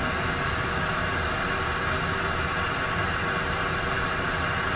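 Citation jet's right turbofan engine idling just after its start, a steady rush of noise with a faint even whine, heard from inside the cockpit.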